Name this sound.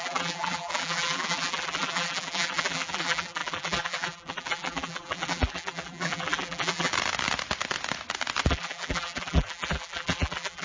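firecracker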